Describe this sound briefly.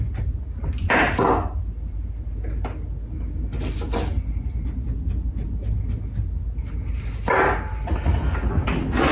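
Hands scooping gritty granular bonsai soil from a plastic tub and sprinkling it into a bonsai pot.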